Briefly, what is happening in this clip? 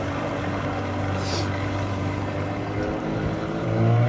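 Small tiller outboard motor on a low skiff running across open water.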